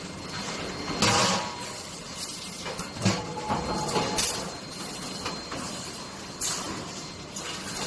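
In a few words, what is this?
forging press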